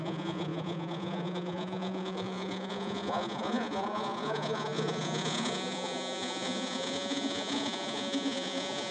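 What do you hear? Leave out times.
Super Pro pulling tractor engine revving at the line.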